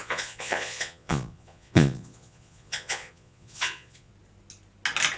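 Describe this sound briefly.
Metal and polymer parts of a Derya CRX400 pump-action shotgun clicking and knocking as the barrel assembly is handled and fitted into the receiver during reassembly.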